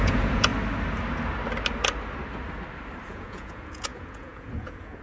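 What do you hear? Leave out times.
A motor vehicle passing by.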